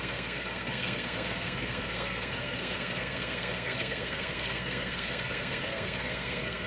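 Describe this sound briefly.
Engine of a 1991 Sampo-Rosenlew 130 combine harvester running steadily, an even low drone that holds constant throughout, as the driverless combine moves slowly over the grass.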